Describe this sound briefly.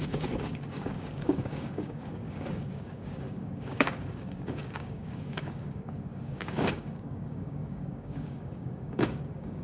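Cardboard boxes being handled and folded, crackling and rustling, with four sharp cracks or thumps spread through as the cardboard creases and is pressed down.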